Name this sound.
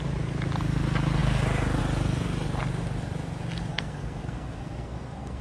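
vehicle engine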